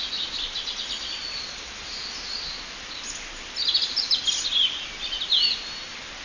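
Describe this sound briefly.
Small birds chirping and singing: many short, high calls, quick trills and whistles, one after another, over a faint steady hiss.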